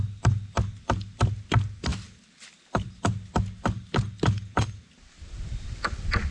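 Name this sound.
hatchet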